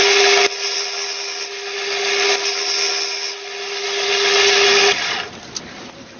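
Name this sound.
power drill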